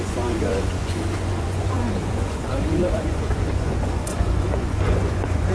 Broadway Market, Hackney, London, UK - Walk Through Broadway Market to Regents Canal
A walk through Broadway Market in Hackney, East London up to Acton's Lock on Regents Canal and back down into the market. Recorded on a Roland hand-held digital recorder (R-05?) with in-built stereo mics.
Greater London, England, United Kingdom, 17 October 2010